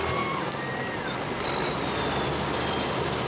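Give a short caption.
Hot farm pulling tractor's turbocharged diesel engine running hard at high throttle.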